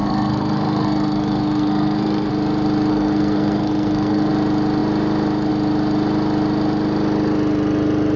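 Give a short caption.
Briggs & Stratton Classic push-mower engine, a small single-cylinder side-valve, running steadily at speed with an even tone. It runs smoothly and does not sound like it is struggling, with Seafoam added to the fuel to burn out deposits.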